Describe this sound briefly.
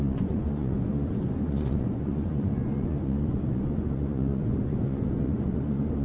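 Steady, deep cabin noise of a jet airliner in cruise flight, heard from inside the cabin.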